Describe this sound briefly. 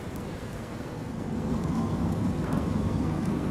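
Steady rain, a continuous hiss.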